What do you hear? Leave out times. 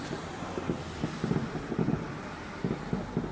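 A rapid barrage of fireworks bursting a kilometre or two away.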